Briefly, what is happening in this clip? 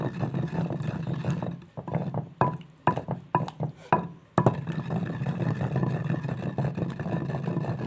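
Yogurt being mashed and stirred into green chutney in a bowl.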